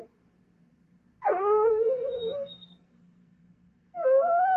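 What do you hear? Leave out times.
A dog whining and howling.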